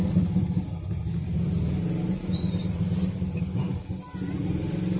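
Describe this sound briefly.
A motor vehicle engine running with a steady low hum.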